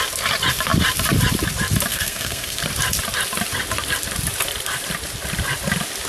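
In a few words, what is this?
caribou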